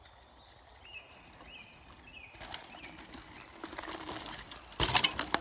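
Mountain bike rolling down a dirt trail over fallen leaves, its tyre noise growing as it approaches. About four and a half seconds in it passes close by with a short burst of rattles and clicks, then fades as it rides away.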